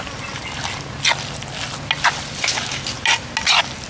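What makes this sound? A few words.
rooster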